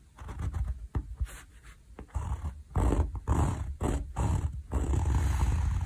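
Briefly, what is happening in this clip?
White pencil scratching across a stretched canvas in quick sketching strokes.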